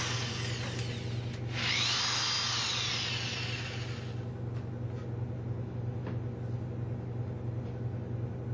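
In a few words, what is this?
power drill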